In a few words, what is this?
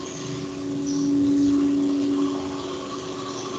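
hum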